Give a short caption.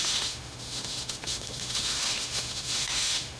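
Paper rustling and crinkling in uneven bursts as a strip of construction paper is woven over and under the slits of a paper sheet, with a few sharp ticks.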